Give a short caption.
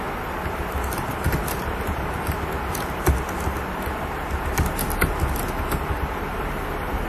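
Computer keyboard keystrokes clicking in short runs of typing, with a few scattered single clicks, over a steady background hiss.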